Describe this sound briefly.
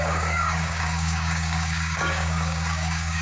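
Sliced onions sizzling in hot mustard oil in a steel kadhai, being sautéed to brown.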